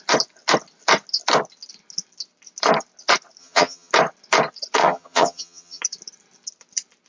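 Chef's knife thinly slicing scallions against a wooden cutting board: a steady run of knocks, about two or three a second. There is a short pause about one and a half seconds in, and the chopping stops about five and a half seconds in, leaving only faint light ticks.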